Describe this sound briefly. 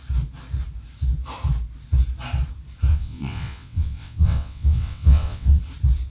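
Feet thudding on a carpeted floor in a quick, steady rhythm during mountain climbers, dull low thumps as the legs drive in and out in turn.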